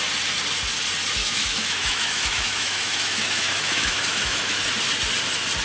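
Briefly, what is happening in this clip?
Battery-powered Plarail toy Shinkansen trains running at high speed on blue plastic track: the steady whir of their small motors and gearboxes, with irregular clicks as the wheels cross the rail joints.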